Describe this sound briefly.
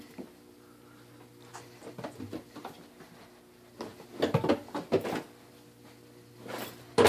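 Knocks and thumps of a ring-tailed lemur moving on and jumping from wooden closet shelving.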